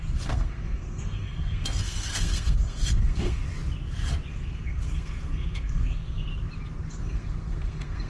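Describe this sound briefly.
Birds chirping over a steady low rumble, with scattered small clicks and knocks of handling.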